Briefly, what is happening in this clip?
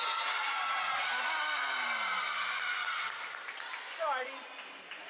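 Volleyball play in an echoing gym: a series of sharp ball hits from the serve and the rally. Players and spectators shout and cheer throughout.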